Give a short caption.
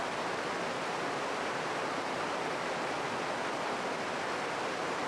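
Taughannock Creek rushing over low shale ledges and riffles.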